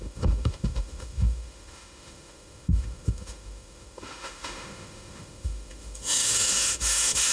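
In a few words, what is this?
knife sharpening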